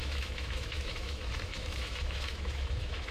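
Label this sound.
wind noise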